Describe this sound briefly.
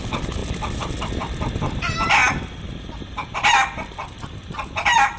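Chicken clucking in quick short runs.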